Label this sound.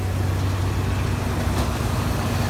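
combine harvester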